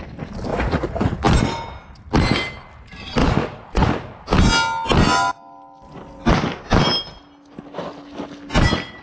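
A run of about nine pistol shots at uneven intervals, with steel targets clanging as they are hit. After several of the hits the steel plates keep ringing with a lingering tone.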